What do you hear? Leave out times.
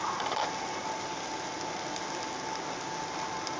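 Pork belly sizzling and crackling steadily on a tabletop Korean barbecue grill plate.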